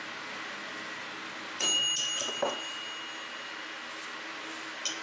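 Metal fork clinking and tapping against a dish as jam is spread: a quick cluster of sharp clinks about one and a half seconds in, the first ringing briefly, and two more clinks near the end.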